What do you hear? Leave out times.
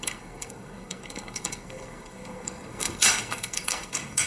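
A small key working a padlock on a stainless steel canister's latch.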